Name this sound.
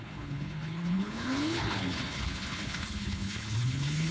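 car engine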